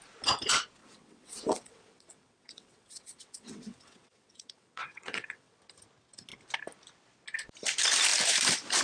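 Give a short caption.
Rusty metal parts set down one at a time into a plastic mesh basket.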